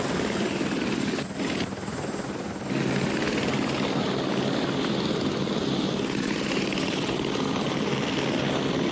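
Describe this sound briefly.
Eurocopter AS350 helicopter running on the ground with its turbine and main rotor at idle, a steady dense rush over a low hum.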